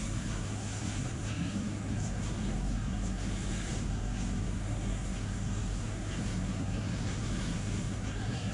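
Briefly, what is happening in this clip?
Lobster boat's engine running steadily under way, with water rushing along the hull.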